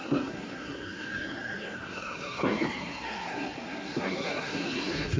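Emergency vehicle siren wailing: a slow rise, a long fall, and a new rise starting near the end.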